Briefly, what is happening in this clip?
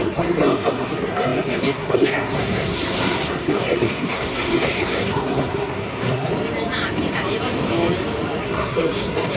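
Inside an SMRT C151B train car running on elevated track: steady rumble of wheels on rail, with scattered clicks and knocks.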